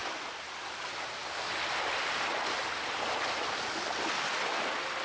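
Sea waves surging: a steady rushing wash that swells and eases every second or so.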